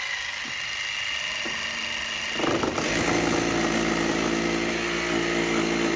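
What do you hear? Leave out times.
Makita cordless jigsaw with a Bosch T101D wood blade cutting up through a grooved decking board about 30 mm thick. A few light handling knocks come first.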